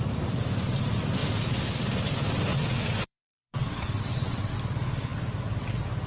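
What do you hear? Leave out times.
Steady outdoor background noise, a low rumble with a hiss above it and no distinct events.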